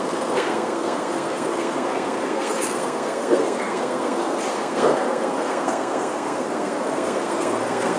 Suffex Green Ln NW, Atlanta, GA, USA - Entrance Hall Ambience
A recording made under a set of stairs in the entrance hall of an apartment complex. You can hear people walking past the recorder, the slamming of doors, keys jingling, etc. The recording was made with the onboard stereo mics of a Tascam Dr-22WL, a mini tripod and a "dead cat" windscreen. A low cut was applied to cut out the rumble of footsteps and nearby traffic.
5 February 2019, ~17:00